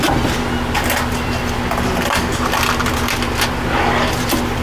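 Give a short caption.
Kitchen knife cutting up a red snow crab on a plastic cutting board: irregular sharp clicks and taps of the blade against the board and shell. A steady low hum runs underneath.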